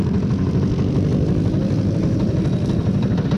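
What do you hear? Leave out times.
Go-kart engine running hard, a loud steady drone heard close up from on board the kart.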